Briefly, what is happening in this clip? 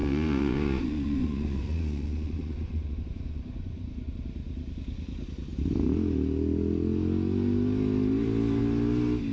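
Honda Varadero's V-twin engine pulling through the gears on a ride.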